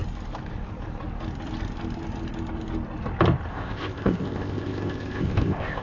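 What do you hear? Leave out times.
Steady low rumble of a small fishing boat on open water.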